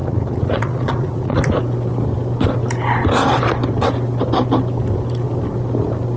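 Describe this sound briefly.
Close-up chewing and mouth sounds of someone eating macaroni and cheese, with a metal fork clicking and scraping against the plate a few times, over a steady low hum.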